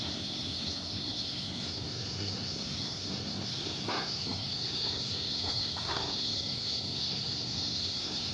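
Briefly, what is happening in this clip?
A steady high hiss of compressed air with a wavering whistle in it, with a few light knocks of boards being handled.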